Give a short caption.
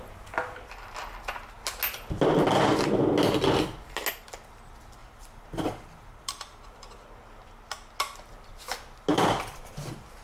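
Scattered metal clinks and knocks of parts and tools being handled.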